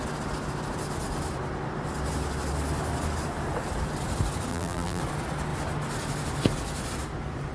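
Body filler on a car tailgate being hand-sanded with a sanding block: a steady scratchy rubbing. A low steady hum runs underneath, and there is one sharp click about two-thirds of the way through.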